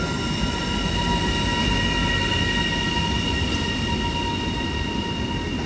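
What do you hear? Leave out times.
Container freight train rolling through a station behind an electric locomotive: a steady rumble of wagons and wheels on the rails.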